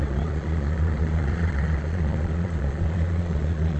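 A steady, fairly loud low engine drone that holds the same pitch throughout.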